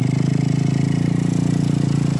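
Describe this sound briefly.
Small motorcycle engine heard from on the bike while riding.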